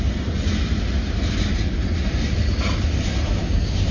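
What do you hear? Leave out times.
Freight train cars rolling past: a steady low rumble of steel wheels on rail with wheel clatter.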